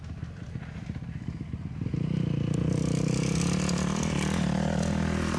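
Dirt bike engine running, getting much louder about one and a half seconds in and then holding a fairly steady pitch.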